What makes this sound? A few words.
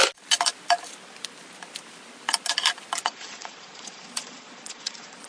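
sewing machine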